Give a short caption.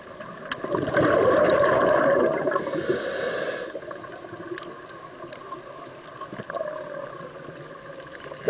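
Scuba diver breathing through a regulator underwater.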